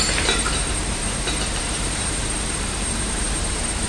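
A single sharp click a fraction of a second in, followed by a few fainter ticks, over a steady background hiss and hum.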